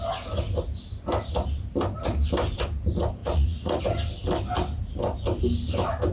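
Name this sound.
birds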